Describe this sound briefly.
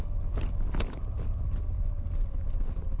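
Honda XL700V Transalp's V-twin engine running under way on a gravel track, its note rising and falling gently over a heavy low rumble.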